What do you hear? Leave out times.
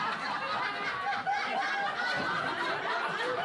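Theatre audience laughing, many voices at once in a sustained wave that holds throughout.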